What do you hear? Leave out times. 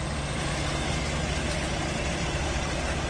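Kubota ER112 combine harvester running as it cuts paddy rice: a steady engine hum with machinery whir, fading gradually as it moves away.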